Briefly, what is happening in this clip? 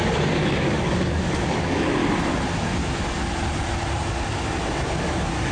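Boeing 737 freighter's twin jet engines at takeoff power, a loud steady roar through the takeoff roll up to rotation, with a faint high whine above it.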